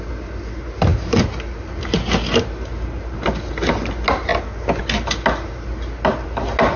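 A run of irregular sharp clicks and light knocks from kitchen items being handled, starting about a second in, with the loudest knock near the end.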